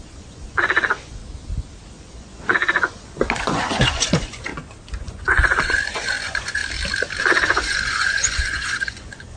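Frogs croaking: short, rattling croaks of about half a second, repeating roughly every two seconds, with a longer stretch of croaking from about five and a half to eight and a half seconds in. A few sharp clicks and knocks come about three and a half seconds in.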